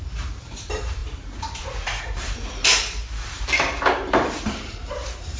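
Scattered knocks and clatter of hand work on fittings in a bare room, over a low steady rumble. The loudest knock comes about two and a half seconds in, with a few more shortly after.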